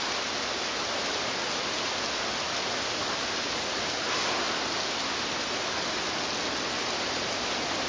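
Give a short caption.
Heavy rain pouring onto the surface of a large outdoor pool: a steady, dense hiss with a few brief louder swells.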